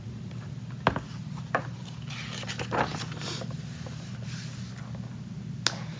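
Pages of a large picture book being turned: soft paper rustling with a few light clicks, over a steady low room hum.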